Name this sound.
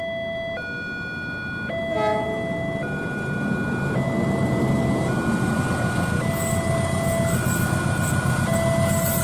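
level crossing alarm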